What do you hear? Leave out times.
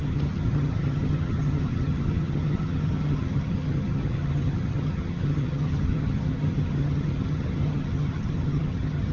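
Cabin noise of a Boeing 737-800 on final approach, heard from a window seat beside the engine: the CFM56-7B engines and airflow make a steady low rumble with a faint steady hum.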